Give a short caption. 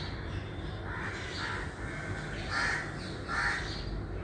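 Crows cawing.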